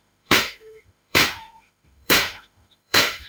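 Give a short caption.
Machete chopping into a wooden branch lying on the ground.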